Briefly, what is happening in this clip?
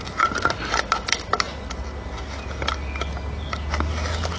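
Can-opener blade of a stainless steel Sheffield-made British Army clasp knife cutting around the rim of a tin can lid in short levering strokes: a run of irregular metallic clicks and scrapes.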